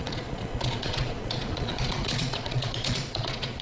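Typing on a computer keyboard: a quick run of keystrokes, about four a second, over a steady low hum.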